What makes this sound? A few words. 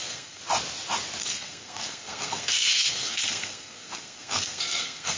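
pen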